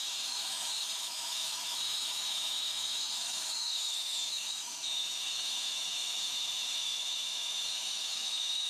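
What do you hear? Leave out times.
Brazing torch flame hissing steadily on a copper refrigerant line joint.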